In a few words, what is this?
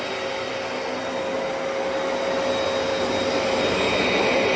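carpet cleaner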